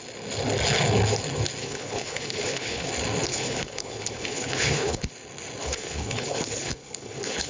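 Stick-welding arc of an E309L-16 stainless electrode crackling steadily as it lays the first pass on a carbon-steel-to-stainless T-joint, with a few sharp pops along the way.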